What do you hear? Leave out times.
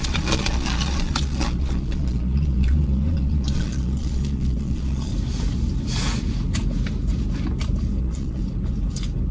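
Fast-food paper bag and wrappers rustling and crinkling as food is handled and unwrapped, with bites and chewing.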